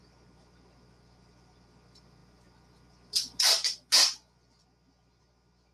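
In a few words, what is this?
packing tape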